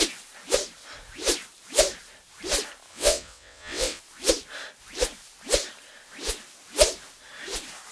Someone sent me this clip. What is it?
Fighting Whoosh 4
By swinging our badminton racket through the air, we created something that sounds like an arm or a leg that makes a fighting whoosh sound through the air.
Air, Fly-by, Foley, Swing, Slash, Move, Whoosh, Leg, Wind, Punch, Arm, Slap